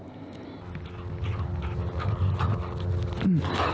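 A dog vocalizing: a long, steady low call that grows louder and drops in pitch near the end, followed by a brief rustle of movement.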